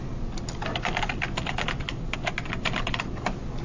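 Computer keyboard typing: a quick run of keystrokes starting about a second in, as a file name is typed.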